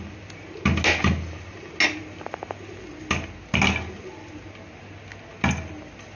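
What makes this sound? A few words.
popcorn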